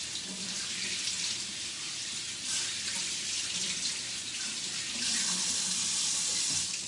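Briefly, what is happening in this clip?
Kitchen tap running as asparagus is rinsed under it.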